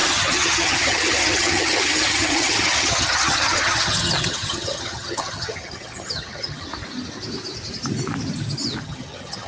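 A small woodland stream trickling and splashing over stones. It is loud at first and fades to a softer trickle after about four seconds. A few short bird chirps come through in the second half.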